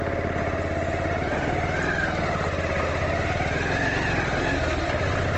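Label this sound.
motorcycle engine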